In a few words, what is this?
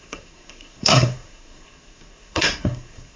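sewing machine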